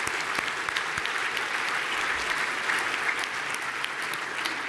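Audience applauding: many hands clapping in a dense, steady spread of claps.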